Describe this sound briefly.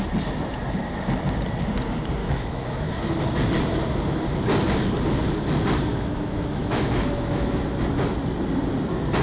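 Electric commuter train running on rails, heard from inside a carriage.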